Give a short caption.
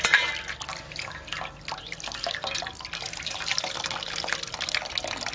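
Water splashing and dripping as freshly curdled chhana (milk curd for paneer) is rinsed with water, in a few bouts.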